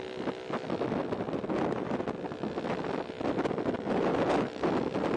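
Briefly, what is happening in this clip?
Motorcycle riding on the road.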